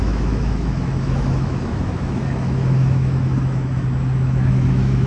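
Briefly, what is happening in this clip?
A steady low mechanical hum, like a motor or engine running.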